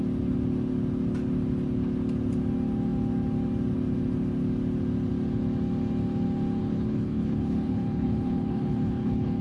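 Airbus A350's Rolls-Royce Trent XWB engines at climb thrust, heard inside the cabin: a steady, loud engine rumble with several constant humming tones over it.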